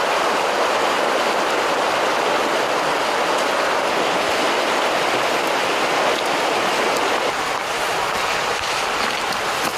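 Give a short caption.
Shallow river running over stones.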